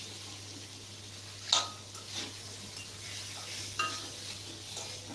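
Flat metal spatula stirring vegetables in a metal kadai, scraping and striking the pan in several sharp clinks, the loudest just under two seconds in, over a low steady sizzle of frying.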